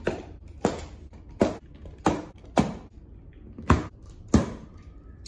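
Tensioned plastic packing straps on a cardboard box snapping one after another as they are cut with a utility knife: about seven sharp snaps, then a longer scraping sound near the end.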